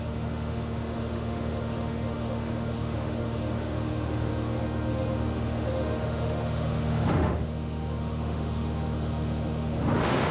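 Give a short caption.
Single-engine piston airplane's engine and propeller droning steadily at cruise, heard inside the cabin.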